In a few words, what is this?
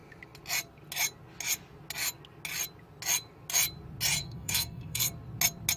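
file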